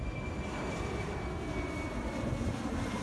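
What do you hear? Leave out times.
Jet engines of large airliners passing overhead.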